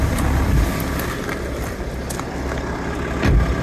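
BMW 325d's N57 straight-six diesel idling steadily, with the driver's door shutting in a single thump about three and a half seconds in.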